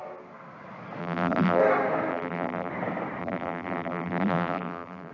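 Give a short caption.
Electric passenger train passing through the station at speed, its horn sounding in two short blasts.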